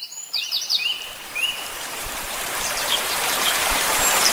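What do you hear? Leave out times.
Outdoor ambience fading in.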